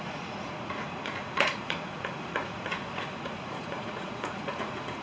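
A run of light clicks and taps from a palette knife working oil paint, starting about a second in and coming roughly three times a second, over faint room hiss.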